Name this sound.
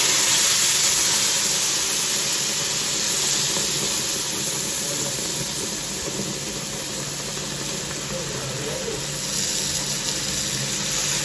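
sizzling milk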